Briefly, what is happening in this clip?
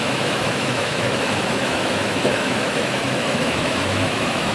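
Steady rush of water flowing through the washed-out hole under a road bridge.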